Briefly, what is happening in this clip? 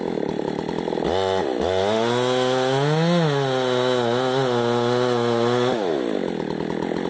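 Two-stroke chainsaw cutting into a large old-growth fir log, its engine speed wavering as the chain loads and unloads in the cut.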